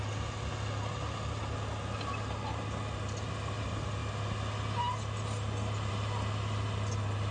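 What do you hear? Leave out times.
Heavy diesel earthmoving machinery running steadily, a constant low engine drone with no revving or pauses.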